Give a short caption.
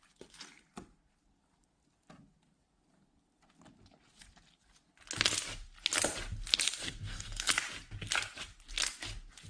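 Hands kneading, pressing and poking teal glitter slime: dense runs of sticky clicks and crackles as the slime is squeezed and pulled.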